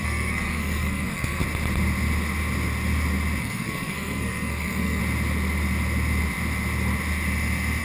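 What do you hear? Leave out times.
A motor boat's engine running steadily underway, a constant low hum, with water rushing along the hull.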